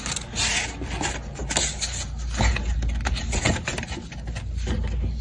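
Pages of a picture book being turned by hand: a series of faint, short paper rustles and flicks over a low steady hum.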